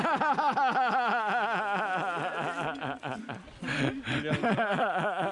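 A person laughing hard, a fast unbroken run of pitched 'ha-ha' bursts, several a second. The laughter eases a little about three seconds in, then picks up again.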